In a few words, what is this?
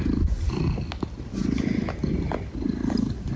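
cat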